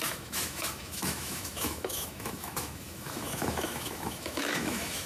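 Pencil writing on notebook paper: soft, irregular scratches and taps, with one louder stroke near the end.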